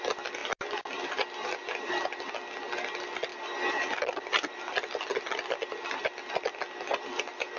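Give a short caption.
Single-stage axial compressor rig running at full design speed: a steady machine noise with a constant hum and a dense, crackly rattle.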